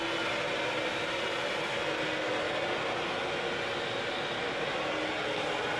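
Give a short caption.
Hand-held hair dryer running steadily, blowing onto a section of hair wound on a round brush.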